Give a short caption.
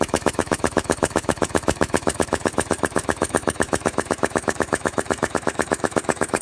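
Philip Duclos-design flame-sucker (vacuum) model engine running on its burner flame.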